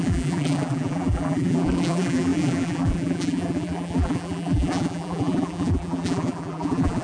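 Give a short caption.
Engines of a Yamaha Warrior quad and a Honda three-wheeler running and revving as they pull wheelies, the engine pitch rising and falling several times.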